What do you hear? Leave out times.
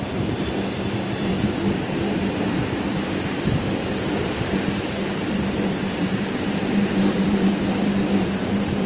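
Single-disc rotary floor machine running as its brush scrubs carpet with shampoo: a steady low motor hum over an even hiss.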